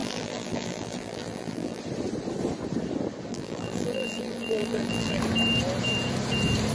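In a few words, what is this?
reversing alarm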